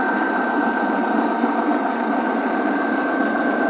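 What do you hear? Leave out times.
Model train rolling along the track, heard from a camera car riding in the train: a steady mechanical hum with a high tone over the rushing noise of small wheels on the rails.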